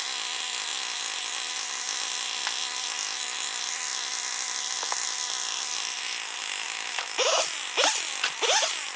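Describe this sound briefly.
Two-stroke Husqvarna T540 XP Mark III top-handle chainsaw idling with a steady buzz.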